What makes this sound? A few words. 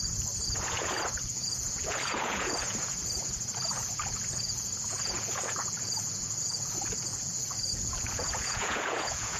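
water lapping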